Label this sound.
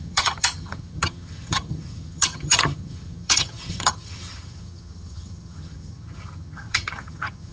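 spanner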